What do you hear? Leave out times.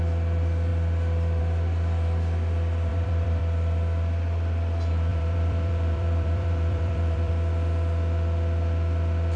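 Skid steer engine running steadily at a constant speed.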